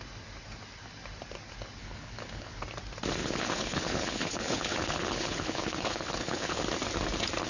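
Light rain dripping into a puddle, faint and sparse. About three seconds in it switches abruptly to a dense, much louder patter of hailstones falling on leaves and paving.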